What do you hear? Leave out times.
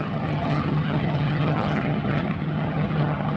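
F-16 fighter jet's engine at takeoff power through the takeoff roll and lift-off: loud, steady jet noise heavy in deep rumble.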